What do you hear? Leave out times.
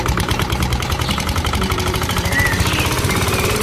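Miniature belt-driven toy chaff cutter and its model engine running with a fast, even mechanical rattle while grass is fed into it.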